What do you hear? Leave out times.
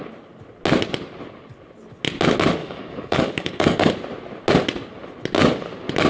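A 100-shot, 1-inch Triplex TXB574 Sky Event firework cake firing.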